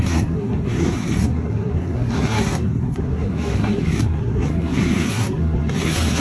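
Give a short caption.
Chalk rubbing over canvas in short, repeated strokes, tracing around an acetate template; faint.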